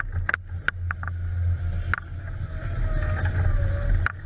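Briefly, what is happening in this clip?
Off-road trial vehicle's engine idling steadily.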